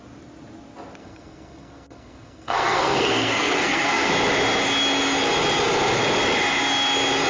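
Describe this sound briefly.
Electric hand mixer beating cake batter in a metal bowl, mixing eggs into the butter mixture.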